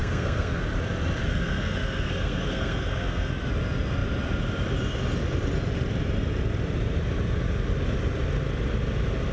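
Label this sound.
motorcycle engine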